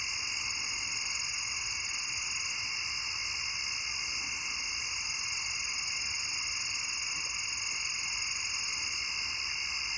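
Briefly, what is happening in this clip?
Steady night chorus of crickets and other insects: a faint, unbroken high-pitched drone at several pitches at once, holding even throughout.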